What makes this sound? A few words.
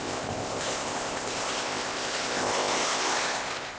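water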